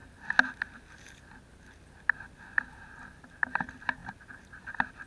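Handling of a wet nylon fishing net and its float rope: irregular sharp clicks and crackles, a dozen or so spread unevenly.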